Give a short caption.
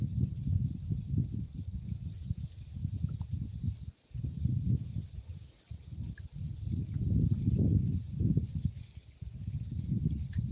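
Wind buffeting the microphone in uneven gusts, over a steady high buzz of insects.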